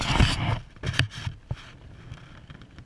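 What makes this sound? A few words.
handling noise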